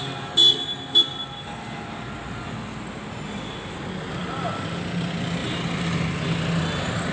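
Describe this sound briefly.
Road traffic passing on a town street, mostly motorbikes and small vehicles, making a steady hum.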